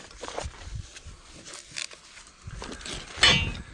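Handling noise of a long wooden board being carried and set against timber framing: irregular knocks, bumps and rustles, with one louder rasping scrape near the end.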